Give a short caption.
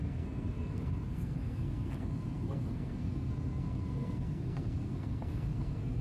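Steady low rumble of road and engine noise inside the cabin of a moving car, with a faint thin whine in the background.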